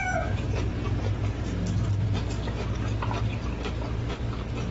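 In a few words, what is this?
rooster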